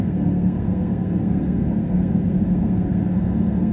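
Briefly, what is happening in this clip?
A steady low drone inside a car's cabin as the car sits stopped with its engine idling.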